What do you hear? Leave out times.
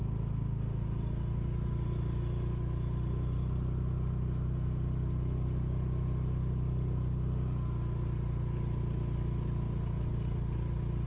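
TVS Jupiter scooter's single-cylinder four-stroke engine running steadily under way, with rushing wind and road noise.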